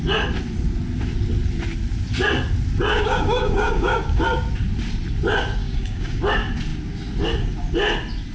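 A dog barking repeatedly, about once a second, with a quicker run of barks and yelps about two and a half to four and a half seconds in, over a steady low rumble.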